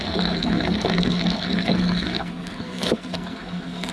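Cleaver cutting fresh wood ear fungus into strips on a plastic cutting board, with two sharp knocks of the blade on the board in the second half, about a second apart, over a steady background hiss.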